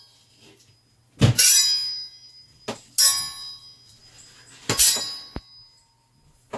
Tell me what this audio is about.
Sound effects > Objects / House appliances
WEAPSwrd-Samsung Galaxy Smartphone Sword, Hits, Scrapes, Shings Nicholas Judy TDC
Sword hits, scrapes and shings.